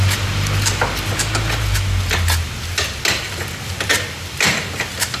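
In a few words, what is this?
hand tool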